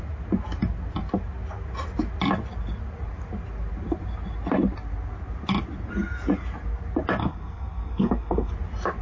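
Benchmade AFO automatic folding knives handled on a wooden tabletop: irregular sharp clicks and knocks, loudest about halfway through and again a couple of seconds later.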